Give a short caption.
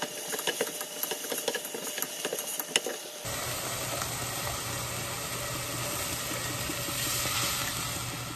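Beef sizzling in a pot on the stove as it is stirred with a wooden spoon, with clicks and scrapes of the spoon against the pot.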